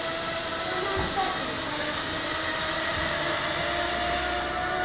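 Hubsan X4 micro quadcopter's four small motors and propellers whirring steadily as it hovers and skids low over a wooden floor, with two soft low thumps about one and three seconds in.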